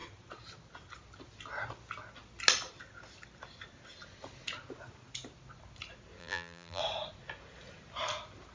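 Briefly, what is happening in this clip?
A metal spoon and wooden chopsticks clinking and scraping against a pot as two people eat pasta from it, with chewing in between.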